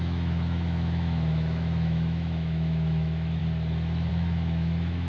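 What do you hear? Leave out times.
Engine of a truck carrying about two tonnes, running steadily under load as it climbs a steep hill track.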